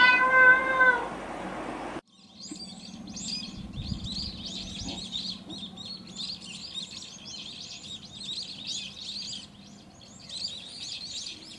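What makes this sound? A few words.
cat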